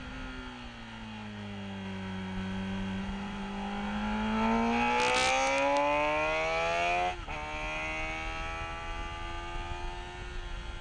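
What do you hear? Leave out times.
Sport motorcycle engine heard from onboard at a race track, revving hard through the gears.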